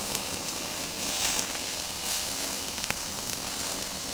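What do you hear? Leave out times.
Fish lula-kebabs on skewers sizzling over hot charcoal, with fat dripping from them onto the coals and a few sharp crackles.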